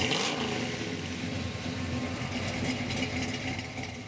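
A loud vehicle engine revving, cutting in suddenly and holding steady.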